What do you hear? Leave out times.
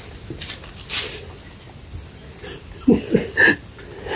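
Newborn puppies whimpering faintly in a few short squeaky cries.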